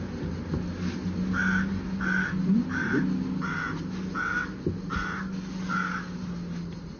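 A bird calling seven times in an even series, about two-thirds of a second apart, starting about one and a half seconds in.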